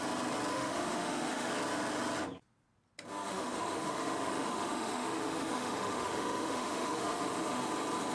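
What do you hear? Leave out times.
Drill press running steadily as it drills the corner holes through a plastic cover plate.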